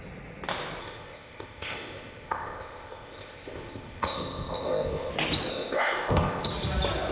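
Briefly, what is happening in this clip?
Badminton doubles play in a large hall: rackets striking the shuttlecock in sharp, irregular hits, with short squeaks of court shoes on the wooden floor and an echo off the hall walls.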